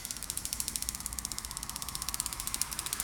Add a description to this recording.
Walking along this barrier, next to the road. Activating it with a small twig until it breaks and with the naked hand afterwards.